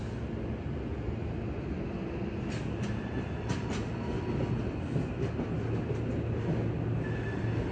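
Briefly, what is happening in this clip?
SEPTA Silverliner V electric multiple-unit train pulling out of the station and passing close by. A steady electric hum gives way to rising rolling noise, with wheels clicking over rail joints and brief wheel squeals.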